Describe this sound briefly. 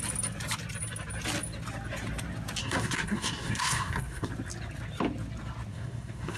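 Thai Ridgeback dogs panting close by, with many short, scattered clicks and rustles as they move and sniff around.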